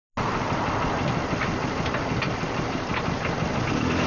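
Toyota Tercel's engine idling with a steady, noisy hum, with several sharp, irregular clicks over it. The sound cuts in abruptly just after the start.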